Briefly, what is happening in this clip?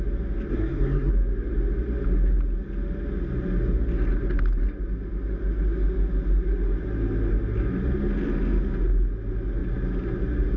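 Four-wheel-drive vehicle driving steadily along beach sand: a constant engine drone with a heavy low rumble from the engine and tyres.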